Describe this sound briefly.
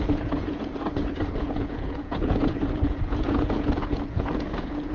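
Mountain bike descending fast on dry dirt singletrack: wind buffeting the microphone, tyres rumbling over the trail, a steady buzz from the coasting rear hub, and frequent sharp rattles and knocks as the bike hits bumps.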